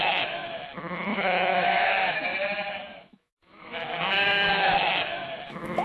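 Goat bleating in a run of long, wavering calls, broken by a brief silence a little under three and a half seconds in. A few sharp knocks come near the end.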